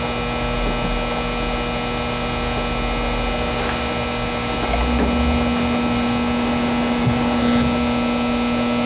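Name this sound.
mains hum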